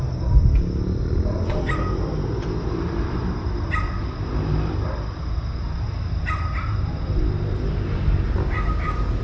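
Distant dogs barking, short barks every two seconds or so, some in pairs, over a steady low rumble.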